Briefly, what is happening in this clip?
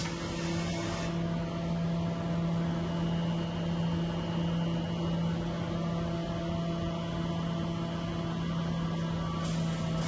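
Foggiato Montex automatic industrial sewing unit running, with a steady motor hum throughout.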